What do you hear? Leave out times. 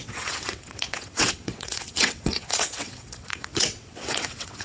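Glossy purple slime being stretched, pulled and pressed by hand, giving irregular sticky crackles and pops as air pockets in it burst.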